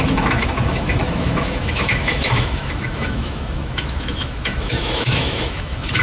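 Hand ratchet clicking in short irregular runs as a brake caliper bolt is turned, with two sharper metallic clicks near the end.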